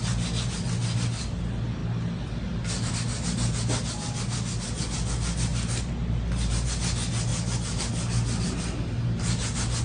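Handheld nail file rasping back and forth over an acrylic nail in quick, even strokes, with a few brief pauses. This is the hand-filing that evens out the base of the nail.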